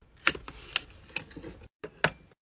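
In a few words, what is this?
packing paper, plastic drawers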